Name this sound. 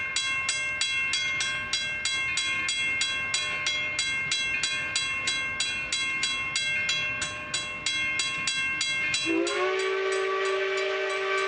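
crossing bell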